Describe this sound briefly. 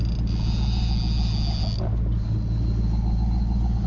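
Boat engine running steadily at trolling speed, a constant low hum, with a high whine that comes and goes over it.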